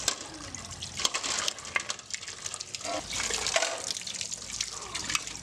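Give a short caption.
Tap water running and splashing into a steel pot of African giant snails, with frequent sharp clicks and knocks as the shells are rubbed against each other and the metal pot while they are washed by hand.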